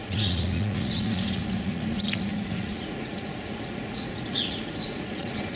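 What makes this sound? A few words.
songbird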